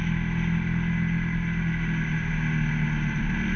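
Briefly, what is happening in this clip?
Ducati ST3S V-twin motorcycle engine running under way, heard from on the bike.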